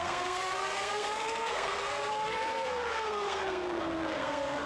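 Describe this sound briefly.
Formula One cars' 2.4-litre V8 engines at high revs, loud, with more than one engine note overlapping.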